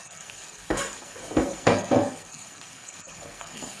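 A frying pan and wooden spoon clattering on a gas hob as the pan is handled and stirred: one knock about a second in, then a quick run of three or four knocks. A steady low sizzle from the pan runs underneath.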